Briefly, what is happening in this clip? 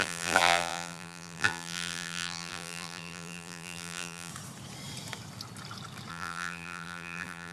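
An insulated drinks flask being handled and its lid twisted open.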